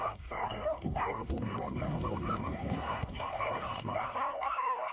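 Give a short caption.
A pack of hounds baying together, several dogs' voices overlapping in a continuous chorus of rising-and-falling yelps and bawls.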